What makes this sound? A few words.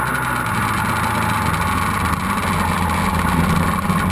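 quad engine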